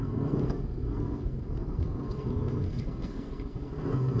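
Campervan driving at low speed: a steady low engine and road drone.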